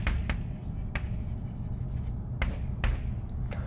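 Chalk writing on a blackboard: a quick run of small taps and scratches as letters are formed, then a few separate short chalk strokes spread over the remaining seconds.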